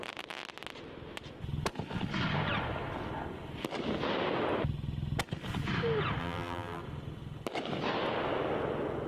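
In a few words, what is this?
fireworks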